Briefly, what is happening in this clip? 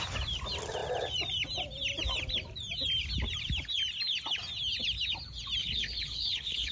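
A flock of chickens, hens and roosters, clucking and calling.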